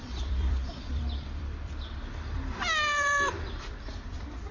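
Grey tabby street cat meowing twice: a short rising-and-falling meow at the start, then a longer, louder, steady meow about two and a half seconds in that drops in pitch at its end.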